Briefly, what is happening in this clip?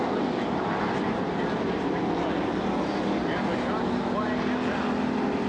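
Street stock race cars' V8 engines running at low pace on a dirt oval during a caution period, a steady engine drone from several cars at once, with voices in the crowd.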